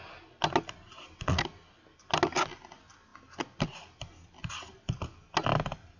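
Sharp clicks close to the microphone, a handful at irregular intervals, with faint rustling between them. They sound like a computer mouse clicking while smiley-face stamps are placed in an image editor.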